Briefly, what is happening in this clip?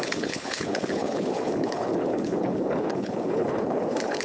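Bicycle rolling over a dirt single-track path: steady tyre and riding noise with frequent small clicks and rattles from the bike over the rough ground.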